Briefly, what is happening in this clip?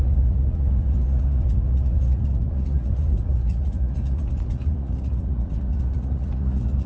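Wright Gemini 2 double-decker bus driving along, its engine drone and road noise heard from inside the passenger saloon.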